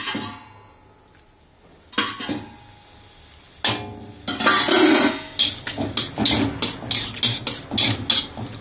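Metal spatula clanking and scraping against a large iron wok while chopped onions are stirred in oil. There are two single ringing metal knocks first, then a quick run of clanks, about two a second, through the second half.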